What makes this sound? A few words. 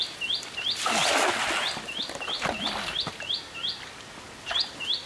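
cast net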